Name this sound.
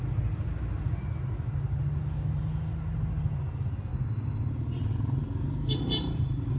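vehicle engine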